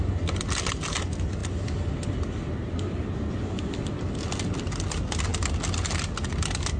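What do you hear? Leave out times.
Plastic ice cream wrappers crinkling as packets are picked up and handled.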